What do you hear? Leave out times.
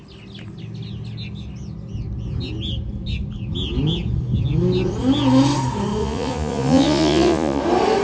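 A drift car sliding past.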